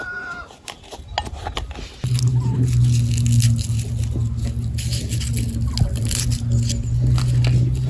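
A few sharp clicks of a pestle in a small stone mortar, then papery crackling and small clicks as a garlic clove is peeled by hand. A steady low hum comes in about two seconds in and stays under the crackling.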